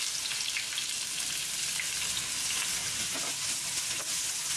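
Sliced onions sizzling steadily in hot oil in a frying pan, with a few light scrapes as a slotted spatula stirs them.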